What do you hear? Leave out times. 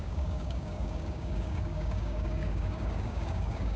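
Battery-powered 16mm-scale model of the narrow-gauge locomotive Welsh Pony hauling its train on a garden railway.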